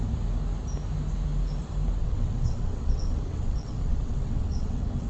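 Crickets chirping, short high chirps every half second to a second, over a steady low rumble.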